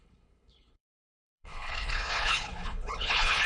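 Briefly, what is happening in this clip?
A squirrel chirping.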